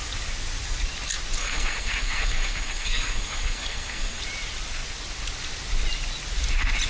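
Wind rumbling on the microphone, with short bird calls now and then and a louder call about six and a half seconds in.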